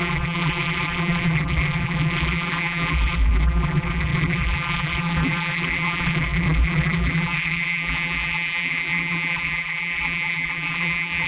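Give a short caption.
Freefall wind rushing over a skydiver's camera microphone: a loud, steady roar of buffeting air.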